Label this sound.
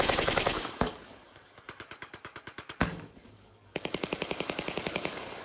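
machine gun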